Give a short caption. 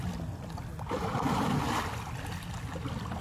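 An Asian elephant wading through a shallow river, water sloshing and splashing around its legs in uneven surges as it steps toward the bank.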